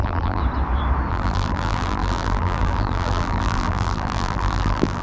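Wind rumbling on the camera microphone at the water's edge, with small birds chirping. From about a second in, a rapid, rhythmic high-pitched hiss pulses about three times a second.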